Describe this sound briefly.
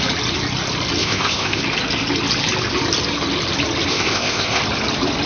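Muddy rainwater trickling and pouring steadily through the barred openings of a concrete culvert as it drains.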